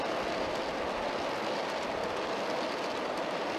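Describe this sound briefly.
A long string of 1/29-scale Aristo 100-ton coal hopper cars with oiled steel wheels rolling steadily over 45 mm garden-railway track: an even rolling noise of metal wheels on rail, with faint clicks scattered through it.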